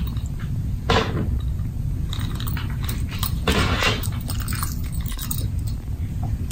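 A kitten chewing and biting a hollow plastic ball toy: soft, irregular clicks and scrapes, with one longer, louder scrape about four seconds in.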